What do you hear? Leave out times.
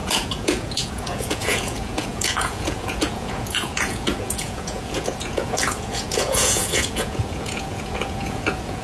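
Close-miked eating.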